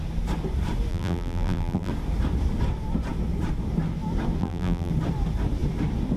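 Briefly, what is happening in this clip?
Steam locomotive on the move.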